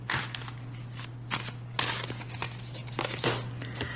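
Tarot cards being handled and drawn from a deck: a handful of faint, sharp card snaps and taps, the loudest just after the start and just before the end, over a steady low hum.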